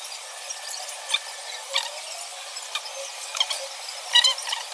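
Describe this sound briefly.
Utensils knocking and scraping against a pot as a cap is stirred in a dye bath, in a few short clusters of clicks over a steady, thin-sounding hiss.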